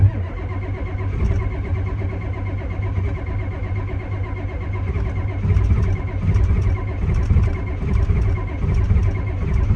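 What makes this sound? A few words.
diesel engine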